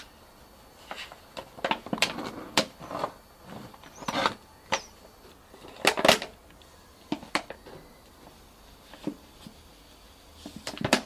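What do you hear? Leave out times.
Puppy chewing and pawing an empty plastic PET bottle.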